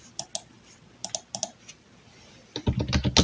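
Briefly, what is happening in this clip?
Computer keyboard typing.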